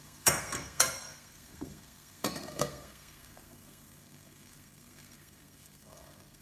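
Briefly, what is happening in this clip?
A silicone spatula stirring chickpeas into a thick simmering vegetable curry sauce in a nonstick frying pan.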